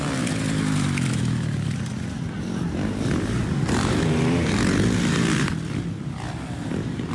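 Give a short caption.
Motocross dirt-bike engines revving up and down again and again, the pitch rising and falling as the bikes accelerate and back off on the track.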